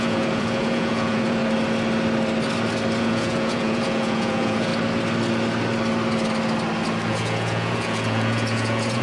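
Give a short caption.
John Deere 8100 tractor's six-cylinder diesel running steadily under load while pulling a disk ripper through the soil.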